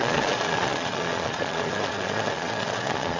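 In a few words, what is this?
blender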